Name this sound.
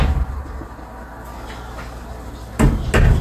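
knocking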